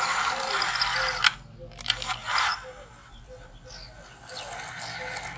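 Remote-control toy excavator's small electric motor and plastic gears grinding as the arm and bucket move. It comes in bursts: a long one of about two seconds, a short one about two and a half seconds in, and a weaker stretch near the end.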